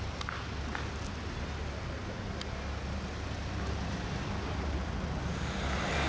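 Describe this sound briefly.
Street traffic noise.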